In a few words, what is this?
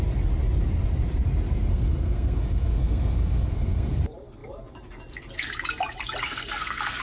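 pouring water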